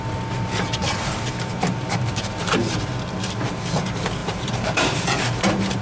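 Heavy paper template board rustling and scraping as it is handled and pressed into place, with irregular crackles and a few louder crinkles about one and a half, four and a half and five seconds in.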